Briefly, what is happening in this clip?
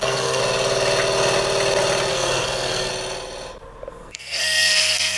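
Wood lathe spinning a natural-edge maple burl blank while a gouge cuts into it, a steady machine hum under the hiss of shavings being torn off during roughing.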